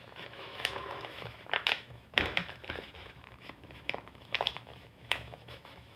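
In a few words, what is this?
packaging pouch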